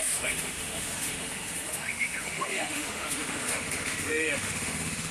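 Background chatter of several people over a steady low engine rumble from a motor vehicle, with a few sharp clinks of steel serving spoons against steel pots.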